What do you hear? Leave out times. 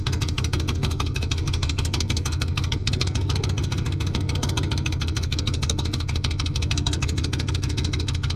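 Yamaha Road Star Warrior 1700's air-cooled V-twin running at a steady idle just after starting, heard close up through a Pacific Coast Star 2-into-1 Roadster exhaust with a Vortex race baffle.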